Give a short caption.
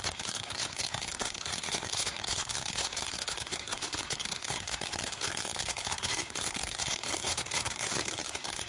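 Phantom Fireworks Funky Monkey consumer firework fountain burning.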